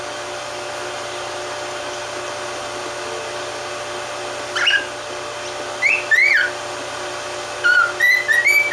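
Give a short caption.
Cockatiel whistling.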